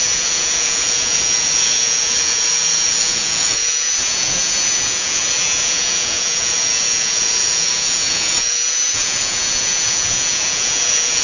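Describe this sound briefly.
Angle grinder running with its disc grinding the edge of a steel knife blank cut from a chainsaw guide bar: a steady high whine over a harsh grinding hiss, with a few brief dips as the disc eases off the steel.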